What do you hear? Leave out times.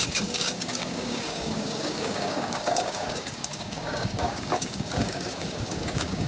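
Scattered light clicks and knocks from an aluminium ladder being set against a tree and climbed, with faint bird calls in the background.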